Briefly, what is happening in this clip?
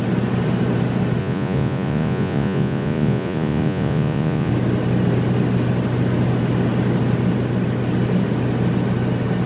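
Piston engine and propeller of a high-wing light aircraft running steadily, heard from inside the cabin.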